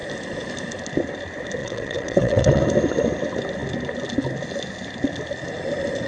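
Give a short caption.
Underwater ambience heard through a diver's camera housing.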